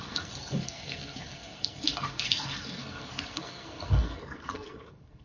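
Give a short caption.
Bathroom sink tap running, with irregular splashing as water is scooped up to wash the face, and a few dull knocks.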